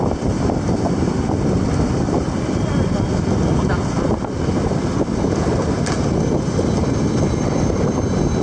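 Wind buffeting the microphone on a moving sailboat, with water rushing along the hull, a steady dense rush. Near the end, a short high-pitched voice cry.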